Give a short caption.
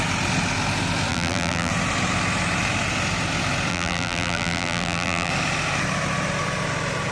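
Diesel tractor engines (Massey Ferguson, New Holland and John Deere) running under load as they pull rotary tillers through wet paddy mud, a steady engine drone whose pitch rises and falls now and then.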